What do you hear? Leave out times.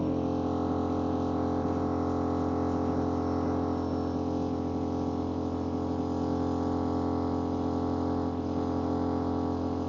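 Power drilling in the house.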